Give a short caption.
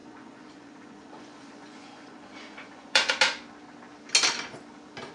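A cooking utensil clattering against a skillet.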